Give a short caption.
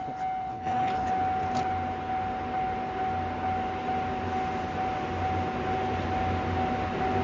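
Japanese level-crossing alarm ringing with one steady tone.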